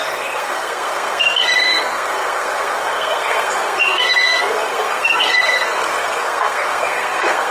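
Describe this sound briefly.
Blue jay giving its squeaky-gate or rusty pump-handle call.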